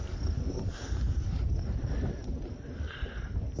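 Storm wind buffeting a phone's microphone: a steady, uneven low rumble.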